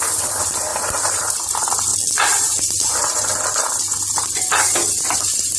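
Oil sizzling steadily in a pressure cooker as fresh green peas are tipped in onto frying potato pieces and curry leaves, with a couple of sharper rattles of peas against the pan.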